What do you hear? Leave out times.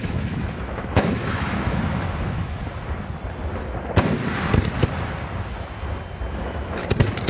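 Aerial firework shells bursting.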